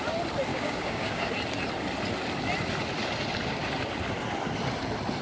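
Steady splashing of a fountain jet falling into a shallow pool, under the indistinct chatter of a large crowd.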